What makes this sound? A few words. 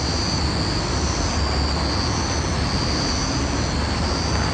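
insect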